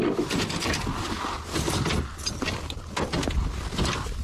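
Scattered knocks, clicks and rustles of hands working a fishing hook free from a large sturgeon lying on the floor of an aluminum boat, over a low steady rumble.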